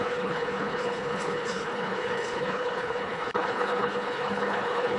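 Metal-turning lathe running steadily with its chuck spinning a small brass part, a steady motor and spindle hum. The hum changes slightly in tone about three and a half seconds in.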